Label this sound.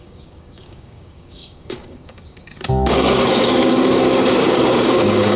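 coffee grinder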